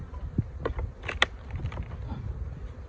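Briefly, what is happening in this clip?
Honey bees buzzing around an opened hive, under a steady low rumble. Sharp knocks and scrapes sound as the hive lid and honey super are handled.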